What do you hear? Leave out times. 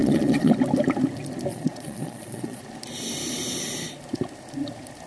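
A scuba diver's regulator underwater, breathing at a steady pace.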